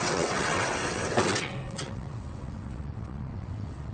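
A slide-out barbecue box on a truck's front bumper being pushed shut: a sliding scrape for about a second and a half that ends in a sharp clunk as it seats, then a single click about half a second later.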